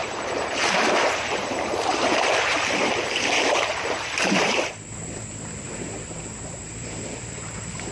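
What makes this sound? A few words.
waves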